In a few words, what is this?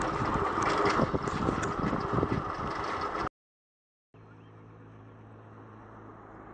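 wind noise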